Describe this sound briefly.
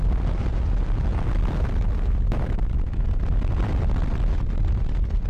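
Helicopter in flight with its doors off: a very loud, steady low rumble of rotor and engine with wind noise, overloading the microphone as the helicopter lifts off and climbs.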